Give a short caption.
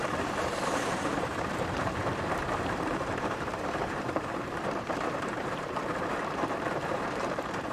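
Heavy thunderstorm rain falling steadily, with many sharp close drop hits.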